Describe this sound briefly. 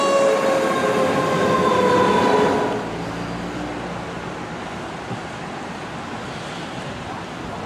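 Fire engine siren.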